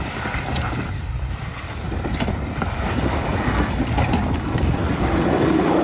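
A Jeep climbing a steep, loose trail section: a low engine rumble and tyre noise over dirt and small rocks, with scattered clicks and wind buffeting the microphone. It gets louder toward the end.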